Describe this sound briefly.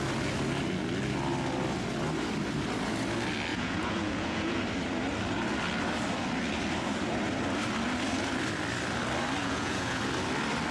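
Several motocross bike engines running at once as the pack races past, their pitch rising and falling as the riders open and close the throttle.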